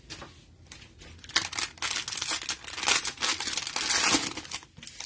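Cellophane wrapper of a Mosaic football cello pack being crinkled and torn open by hand. It starts about one and a half seconds in as a dense, crackly rustle that runs on until shortly before the end.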